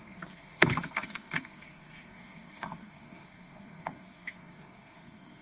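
Small clicks and knocks of fishing tackle handled in a wooden boat as the line is brought in: a quick cluster of clicks about half a second in, then a few single ticks spread out, over a faint steady high whine.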